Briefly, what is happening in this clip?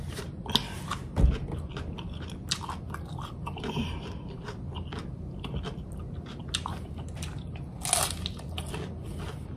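Close-miked chewing of a crunchy hard-shell taco: wet mouth sounds with a few sharp crunches scattered through.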